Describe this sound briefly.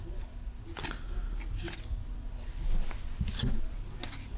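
Baseball cards being flipped through by hand: card stock sliding and flicking against the stack in a handful of short rustles and snaps.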